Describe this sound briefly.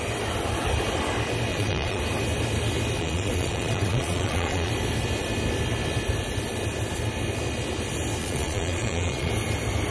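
A brazing torch flame rushing steadily while copper refrigerant pipe is brazed, over a low steady hum.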